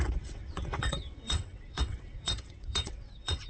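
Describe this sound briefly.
Rough stones clacking and knocking as they are struck and handled.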